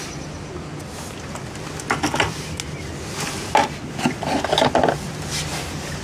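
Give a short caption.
Hard cast-resin orgonite pieces clicking and knocking as they are handled and set down on a table: a handful of sharp taps spread out.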